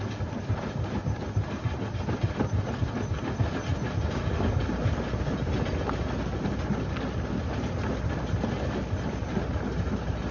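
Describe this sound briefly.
Belt-driven stone jaw crusher running and crushing rock.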